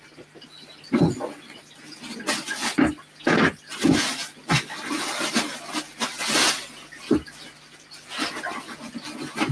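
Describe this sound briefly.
Scattered knocks and clatter of objects being handled.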